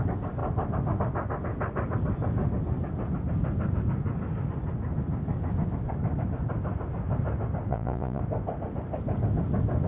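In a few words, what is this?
steam locomotive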